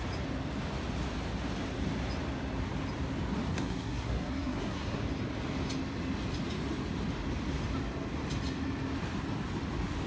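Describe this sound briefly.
A CSX freight train of autorack cars rolling past: steady rumble and clatter of wheels on the rails, with a steady low hum and occasional sharp clicks.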